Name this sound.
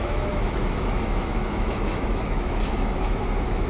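train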